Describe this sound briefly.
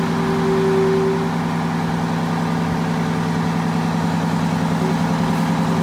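Detroit Diesel 8V92TA two-stroke V8 diesel of a Bluebird Wanderlodge running at low speed as the bus pulls slowly forward.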